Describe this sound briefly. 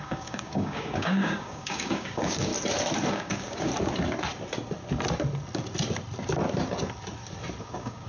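Kittens playing on a wooden floor.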